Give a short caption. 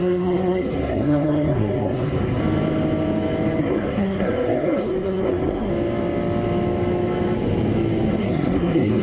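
BMW E36 M3 race car's straight-six engine heard from inside the cockpit at full throttle.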